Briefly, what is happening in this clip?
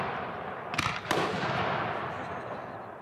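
Aerial fireworks bursting in the sky.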